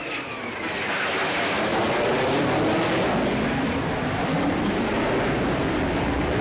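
F/A-18 Hornet fighter jet's engines during a display pass overhead: a falling whine fades in the first second, then a loud, steady jet roar.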